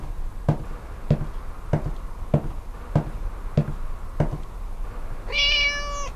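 Eight evenly spaced footsteps, about three every two seconds, then a single cat meow held at one pitch for under a second near the end.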